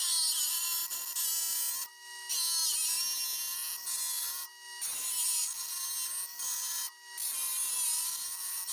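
Lapidary trim saw running with a steady whine while its blade grinds through a sheet of stained glass with a high, hissing grind. The sound comes in four stretches, each breaking off abruptly, as the radial cuts are made into the glass circle.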